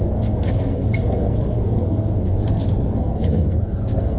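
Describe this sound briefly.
Outdoor basketball game: scattered short knocks and scuffs of the ball and sneakers on the court over a steady low rumble, with faint voices.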